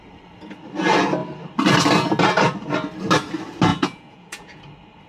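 Hanging frying pans clanking against each other and their hooks as one is handled and lifted down: a string of irregular metal knocks, the two sharpest near the end.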